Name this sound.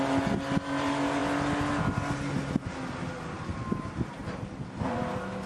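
race car engine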